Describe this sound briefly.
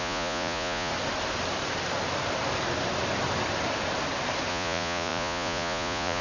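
Water rushing steadily over a low stone weir, a constant hiss of falling white water.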